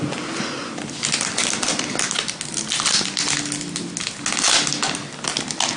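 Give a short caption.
Hockey card pack wrapper being torn open and crinkled by hand.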